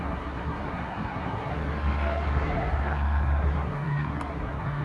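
Steady outdoor background noise: a low rumble with a hiss over it, growing a little louder about two seconds in.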